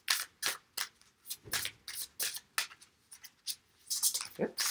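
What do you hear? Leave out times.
A deck of oracle cards being shuffled by hand.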